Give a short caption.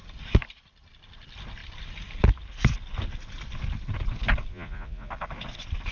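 Low wind rumble on the microphone broken by about four sharp knocks.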